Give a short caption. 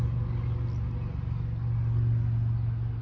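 Small birds chirping over and over.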